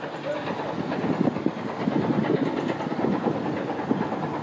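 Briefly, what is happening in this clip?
Steam train running past at a distance: the steam locomotive working and its carriages rolling along the track, heard as a steady, fluctuating rumble.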